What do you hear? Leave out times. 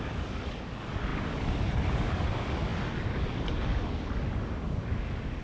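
Ocean surf breaking and washing over jagged coral rock, a steady foaming rush that swells and eases, with wind buffeting the microphone.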